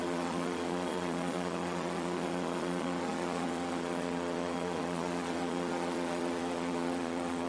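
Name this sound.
airboat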